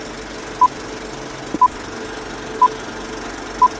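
Film countdown leader: a short, high, pure beep once a second, four times, over a steady hiss of old-film noise with a single click.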